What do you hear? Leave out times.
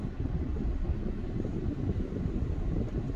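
Mercedes-Benz E250's 2.0-litre turbo engine idling, a steady low hum heard from inside the cabin.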